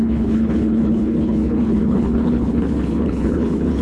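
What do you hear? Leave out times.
Indian FTR 1200's V-twin engine idling steadily just after starting, its note shifting slightly a couple of times.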